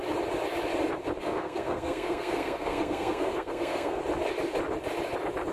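Passenger train running along the track with a steady rumble, its wheels clicking irregularly over the rail joints.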